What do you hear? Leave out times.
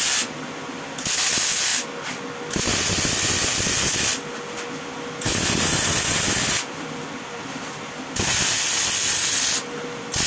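Electric arc welding of steel profile pipe in short bursts.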